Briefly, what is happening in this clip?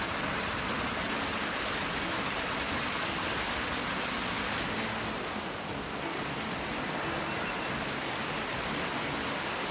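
Mountain headwater stream rushing and splashing over rocks in a small cascade, a steady loud wash of water.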